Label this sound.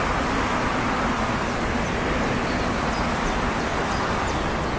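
distant traffic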